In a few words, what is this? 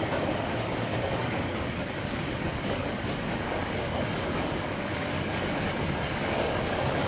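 freight train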